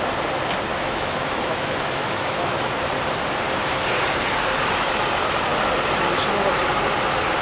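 Busy city street ambience: a steady wash of traffic with a vehicle passing close by, a little louder from about halfway through, over a background murmur of crowd voices.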